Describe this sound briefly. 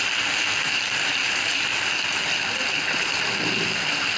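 Wet masala paste of ground onion, tomato, garlic, ginger and green chilli sizzling in hot oil in a kadai: a steady frying hiss that slowly dies down as the paste cooks.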